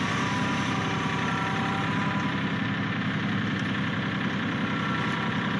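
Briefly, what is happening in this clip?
Kioti 4010H compact tractor's diesel engine idling steadily.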